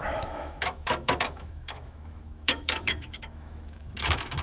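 Irregular sharp clicks and taps with a short rustle, close to the microphone: fishing tackle and a soft-plastic bait being handled while rigging. The loudest clicks come in a quick cluster near the end.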